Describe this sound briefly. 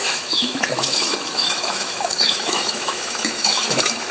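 Gasoline pouring from a plastic fuel jug's spout into a lawn mower's fuel tank: a steady pour with small gurgles.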